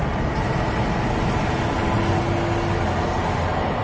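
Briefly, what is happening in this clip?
Steady road noise of a car driving at highway speed.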